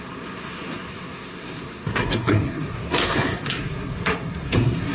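Plastic clacks and knocks of a top-loading washing machine being handled at its lid and detergent tray. They come as a quick string of sharp knocks starting about two seconds in, over a low steady background.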